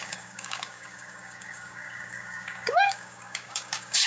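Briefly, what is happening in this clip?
Scattered clicks and knocks of objects being handled around an aquarium.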